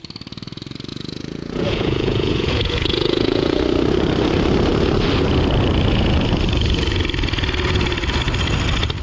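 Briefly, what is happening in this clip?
Turbocharged Predator 420cc single-cylinder engine on a drift trike running hard at full throttle.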